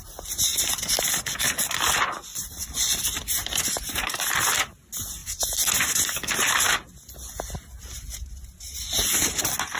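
Paper pages of an old magazine being turned and handled, in several rustling spells with short pauses between them.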